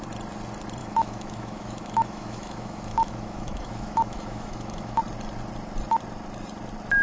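Film-leader countdown beeps: six short, identical beeps, one a second, then a single higher-pitched beep near the end, over a steady hiss and hum like old film running through a projector.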